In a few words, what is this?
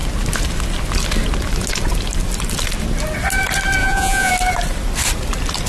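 rooster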